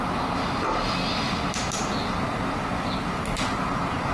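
Light metallic clicks, two quick pairs, from a steel drill-rod punch being fitted against a stuck pin in a vise body, after one soft knock about a second in, over a steady shop background hum.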